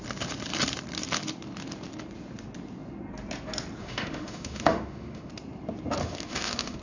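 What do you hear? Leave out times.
Clear cellophane bag crinkling and crackling unevenly as it is handled and pens are slipped into it.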